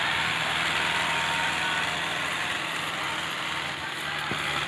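Farm tractor engine running steadily as the tractor, just freed, drives out through deep mud.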